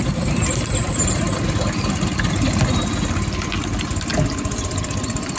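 Small dinghy outboard motor running at low speed, a steady low rumble.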